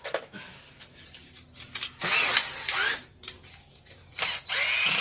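Handheld cordless drill run in three short bursts, its motor whine rising as it spins up; the last run, near the end, is the longest and steadiest.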